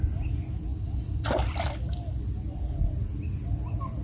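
A single short splash in shallow water about one and a half seconds in, over scattered bird chirps.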